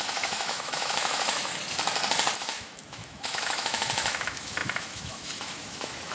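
Airsoft guns firing on full auto, a rapid rattle of shots. It breaks off briefly about two and a half seconds in, resumes for about a second, then thins to scattered fire.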